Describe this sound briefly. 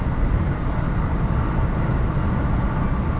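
Electric train running, heard from on board: a steady rumble of wheels on rails with a low hum, broken by a few sharp clicks or knocks.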